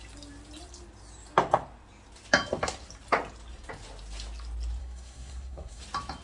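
Water poured from a saucepan into a pot of goat meat, then a wooden spoon stirring the meat and knocking sharply against the metal pot several times, with one more light knock near the end.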